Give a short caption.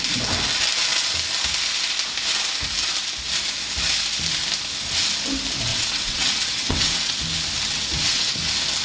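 Food frying in hot oil in a pan, a steady sizzle that starts suddenly, with occasional light knocks and scrapes of a utensil in the pan.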